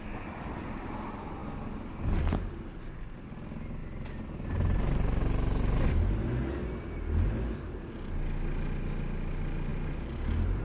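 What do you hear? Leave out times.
Proton car's four-cylinder petrol engine idling, heard from inside the cabin, with no belt squeal: its air-conditioning compressor belt has just been tightened to cure the squeal.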